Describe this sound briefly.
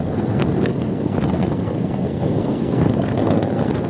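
Wind buffeting the microphone of a camera carried on a moving motorcycle: a loud, steady rush with the bike's running noise beneath it.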